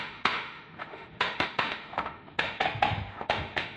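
Upturned plastic ice cube tray tapped against a plastic tray to knock set chocolates out of its moulds: a dozen or so sharp, irregular clacks.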